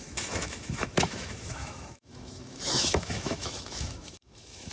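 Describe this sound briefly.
Fiskars X27 splitting axe chopping hardwood rounds into firewood.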